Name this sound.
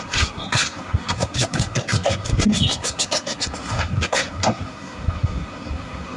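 taps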